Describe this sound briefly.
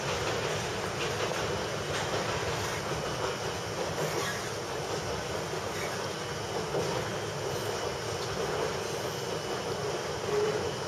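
Kominato Railway KiHa 200 diesel railcar running along rough single track, heard from inside the driver's cab: a steady rumble of engine and wheels on rail with rattling.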